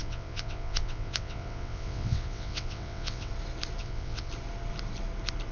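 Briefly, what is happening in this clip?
Scissors snipping close to the microphone in quick, irregular runs of crisp snips, as in a haircut trim.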